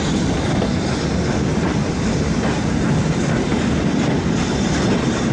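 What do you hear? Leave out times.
A goods train of empty open wagons rolling past close by, its wheels clicking over the rail joints in a steady clickety-clack.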